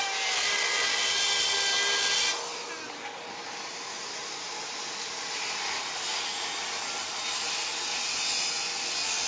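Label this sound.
circular saw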